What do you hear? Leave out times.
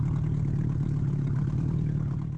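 Outboard motor running steadily, driving an inflatable boat at trolling speed.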